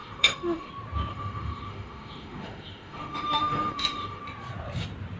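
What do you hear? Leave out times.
A metal spoon clinking a few times against a small glass bowl, over a faint, steady high-pitched tone that fades in and out.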